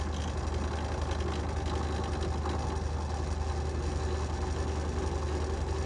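Benchtop drill press motor running steadily with a low hum while the bit is fed down into a steering-wheel spoke.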